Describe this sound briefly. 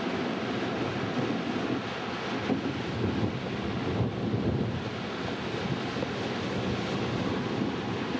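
Hurricane-force wind buffeting the microphone over storm-surge waves breaking and washing ashore, a loud, steady rush that swells and eases with the gusts.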